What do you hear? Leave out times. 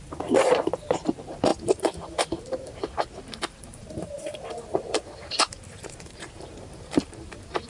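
Chewing and biting of grilled chicken close to the microphone: irregular wet smacks and crisp clicks of the mouth, some louder bites among softer chewing.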